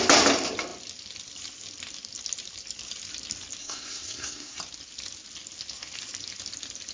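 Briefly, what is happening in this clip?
Moong dal paste frying in melted butter in a kadai: a steady sizzling, crackling hiss.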